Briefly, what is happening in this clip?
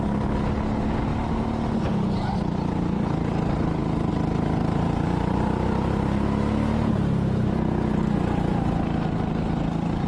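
Go-kart engine running hard from the driver's seat, its pitch rising and falling over and over as the throttle is opened on the straights and eased into the corners.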